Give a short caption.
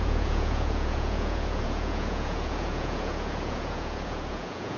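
Soundtrack outro.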